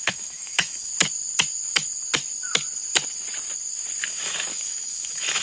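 Small pick mattock chopping into packed clay soil, about nine sharp blows at roughly two to three a second, breaking up the ground. The blows stop about three seconds in, followed by a softer scraping as the loosened dirt is worked.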